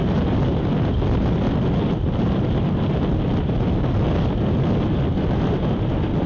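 Strong wind blowing across an outdoor microphone: a loud, steady rushing noise, heaviest in the low end, without a break.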